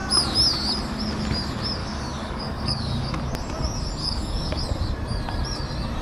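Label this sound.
birds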